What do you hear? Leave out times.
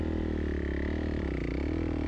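Dirt bike engine running under way, its pitch rising and falling again and again with the throttle.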